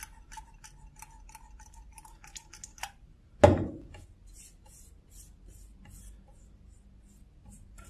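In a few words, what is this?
oil can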